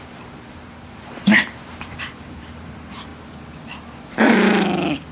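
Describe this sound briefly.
Malshi puppy play-growling while attacking feet: two short sharp yips.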